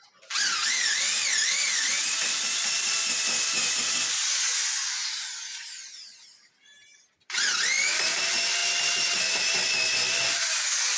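Corded electric drill run twice in wood. Each time it spins up with a rising whine and runs for a few seconds, its pitch wavering under load, then winds down after the trigger is released.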